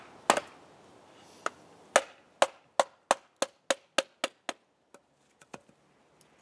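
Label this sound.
batoning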